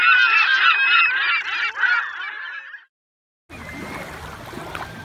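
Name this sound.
goose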